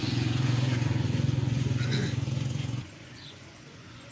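Engine running with a steady low drone that swells and then cuts off abruptly about three seconds in.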